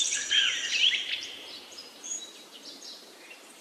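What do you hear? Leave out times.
Birdsong: several birds chirping and singing over one another.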